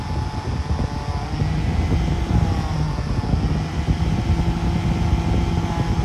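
Bench-mounted angle grinder running steadily, with the grinding noise of a knife held against its spinning abrasive disc.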